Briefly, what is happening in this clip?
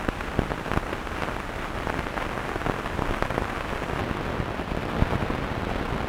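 Steady, dense crackle with frequent small clicks and pops, dull above the midrange.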